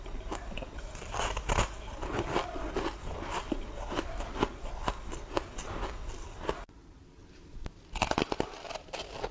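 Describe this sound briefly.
Close-miked biting and chewing of shaved ice: a dense, continuous run of crisp crunches.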